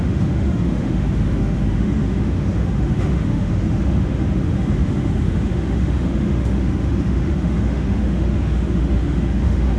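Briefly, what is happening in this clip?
Steady low rumble of an airliner cabin as the plane rolls along the runway on its wheels.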